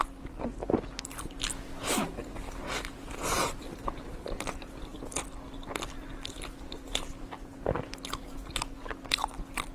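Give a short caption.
Close-miked biting and chewing of a flaky scallion bread roll: many small, irregular crackling clicks and wet mouth sounds throughout. A faint steady hum runs underneath.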